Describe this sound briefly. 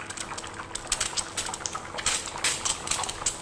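An egg frying in hot oil in a nonstick pan.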